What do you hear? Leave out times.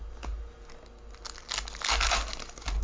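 Trading cards handled and slid against one another: a few light taps.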